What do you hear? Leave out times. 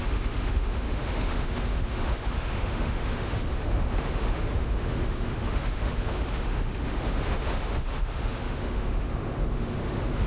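Strong wind buffeting the microphone.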